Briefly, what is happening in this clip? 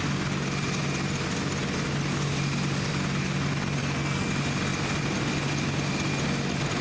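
Boeing CH-47 Chinook tandem-rotor helicopter flying close, its rotors and turbine engines making a steady low drone over a dense rushing noise.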